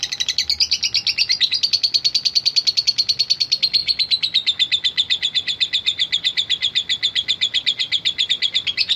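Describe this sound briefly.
Lovebird chattering in a long, unbroken, rapid trill, shifting in pitch now and then.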